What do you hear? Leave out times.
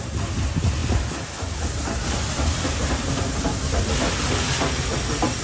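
NSW AD60 class Beyer-Garratt steam locomotive 6029 rolling slowly past: a low rumble under steam hissing from around the cylinders.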